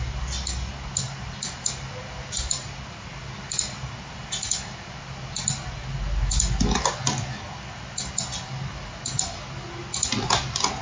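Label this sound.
computer mouse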